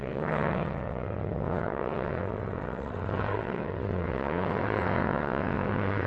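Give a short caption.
A PBY-5A Catalina flying boat's two Pratt & Whitney R-1830 Twin Wasp radial engines and propellers droning steadily in a flypast.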